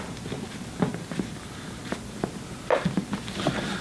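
Handling noise from a Louis Vuitton x Supreme Christopher backpack: a few sharp clicks and knocks from its leather straps and metal buckles as the straps are flipped around, the loudest about three seconds in.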